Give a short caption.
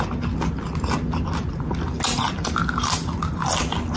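Close-miked eating of braised beef oxtail: chewing and sucking the meat off the bone, with crunchy bites of raw cucumber, heard as scattered sharp clicks and crunches over a steady low hum.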